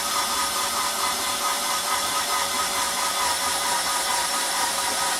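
Bosch IXO cordless screwdriver running steadily with a hex-shank wood drill bit as the bit is withdrawn from a freshly drilled hole in thick plexiglas. The motor's steady whine winds down and stops near the end.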